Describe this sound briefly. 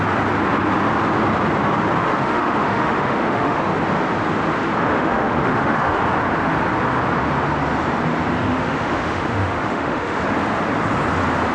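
Steady road traffic noise, an even rushing hiss without breaks.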